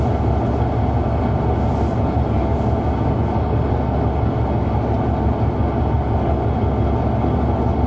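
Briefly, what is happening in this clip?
Caterpillar C9 ACERT diesel of a 2004 Neoplan AN459 articulated transit bus, heard from on board, running steadily while the bus drives.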